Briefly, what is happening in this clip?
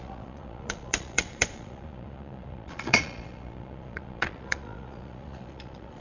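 A flat-bladed steel tool tapping and prying at the tab of a motorcycle brake caliper's pin lock plate, bending the tab up to lock the pin bolts: sharp metal-on-metal clicks in irregular clusters.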